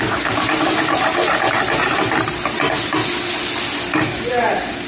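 Mixed vegetables sizzling in olive oil in a frying pan, with quick clicking and scraping as they are stirred with a wooden spatula. The clicks come several times a second for the first three seconds, then only now and then.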